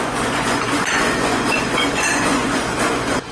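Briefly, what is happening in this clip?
Clinks and clatter of dishes and metal tableware at a restaurant table, over a steady background din. There are several sharp clinks with short ringing pings.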